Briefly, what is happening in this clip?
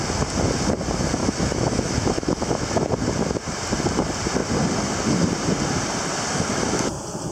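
Strong wind buffeting the microphone.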